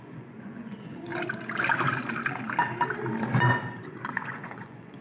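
Dissolved jaggery syrup poured from a steel pan through a fine mesh strainer, splashing into the vessel below. The pour starts about half a second in, with a sharp clink near the middle, and tails off towards the end.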